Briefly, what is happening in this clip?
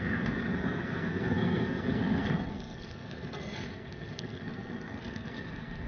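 Dual-jet propane burner running under a steel griddle.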